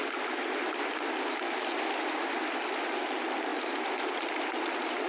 Greencastle Pier Rd, Kilkeel, Newry, UK - Kelp & Arctic Terns
Recorded with a stereo pair of DPA 4060s and a Sound Devices MixPre with the tide coming in over a bed of kelp.